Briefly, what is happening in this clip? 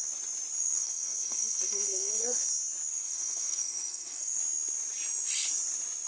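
A steady, shrill chorus of insects chirring high in pitch.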